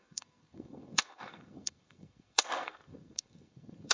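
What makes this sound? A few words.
pistol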